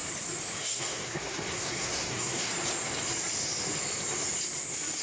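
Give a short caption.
Freight train box wagons rolling past on a curve: wheel flanges squealing in thin, high tones that come and go, over a steady rumble and clatter of wheels on rail.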